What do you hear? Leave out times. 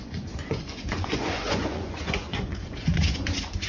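A small dog's claws clicking and paws thumping on a wood-effect floor as it jumps and scampers about, in many quick irregular taps.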